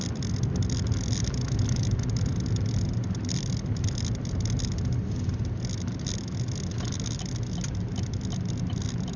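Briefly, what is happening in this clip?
A car's engine and tyre noise heard from inside the cabin while driving: a steady low rumble.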